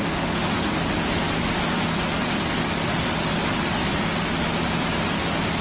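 Steady, low, even hiss of room tone with a faint hum underneath; nothing else happens.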